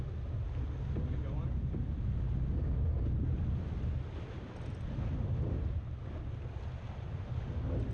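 Wind buffeting the microphone over the rush of waves against the hull of an offshore sportfishing boat.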